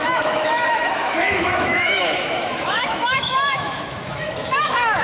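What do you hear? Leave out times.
Basketball bouncing on a hardwood gym court during play, with indistinct shouts and chatter from players and spectators.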